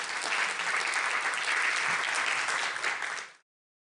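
Audience applauding, a dense patter of many hands clapping that stops abruptly about three and a half seconds in.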